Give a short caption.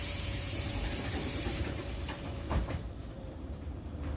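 City bus interior running noise: a steady low rumble with a whine that rises and falls in pitch as the bus speeds up and slows.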